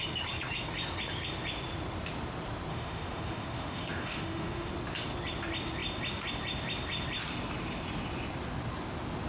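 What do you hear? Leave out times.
Outdoor backyard ambience: a steady high insect drone.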